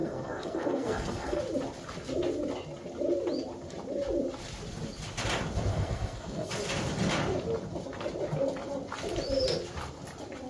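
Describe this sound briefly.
Alföldi-Körösi tumbler pigeons cooing, low and wavering, with a few short knocks in between.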